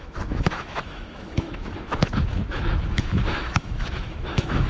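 Running footsteps on artificial turf and several sharp knocks of a football being kicked, over a low rumble of wind and movement on a body-worn camera.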